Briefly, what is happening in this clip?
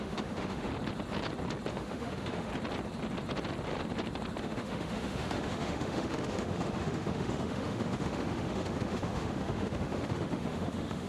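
Boeing Stearman biplane's radial engine running steadily at low taxi power, with propeller noise.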